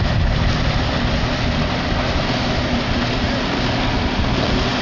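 Outboard motor of a small motorboat running steadily as it passes, a faint even drone over a fluctuating low rumble.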